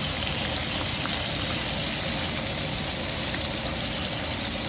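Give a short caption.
Floured chicken thighs sizzling in shallow hot oil in a cast-iron skillet.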